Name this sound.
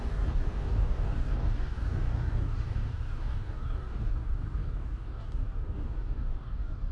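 wind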